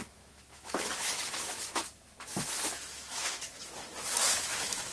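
Rustling of old paper and photographs being handled with a gloved hand, in several short swells, with a few light clicks.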